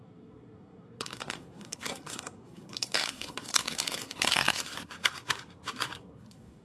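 Crinkling and rustling of something being handled: a dense run of crackles starting about a second in, loudest near the middle, dying away about a second before the end.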